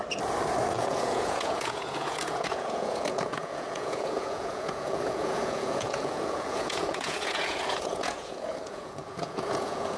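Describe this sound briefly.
Skateboard ridden on smooth concrete: the wheels roll with a steady rumble that swells and fades as the board passes, broken by repeated sharp clacks of the tail popping and the board and trucks landing during flatground tricks.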